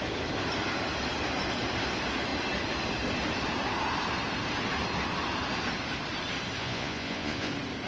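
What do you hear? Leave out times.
Intermodal freight train's piggyback flatcars with highway trailers rolling past: a steady rumble of steel wheels on rail with rhythmic clicking over the rail joints.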